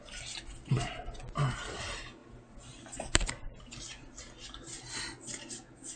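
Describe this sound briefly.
Magic: The Gathering Kaldheim cards and booster packs being handled: a rapid, irregular run of rustling, flicking and clicking as cards and pack wrappers are worked through.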